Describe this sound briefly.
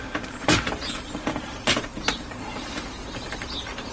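A modelling knife cutting and picking at glue inside a plastic radio-transmitter case: scattered small clicks and scrapes of blade on plastic.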